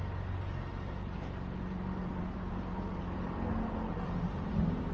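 Steady low hum of an idling vehicle engine over street traffic noise, with one brief knock near the end.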